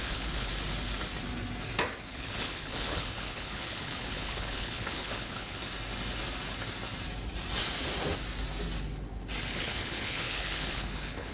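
Oiled beef rump mini roast sizzling steadily as it sears in a very hot pan. A few short clicks break in, and the sizzle drops away briefly just past eight and a half seconds in before coming straight back.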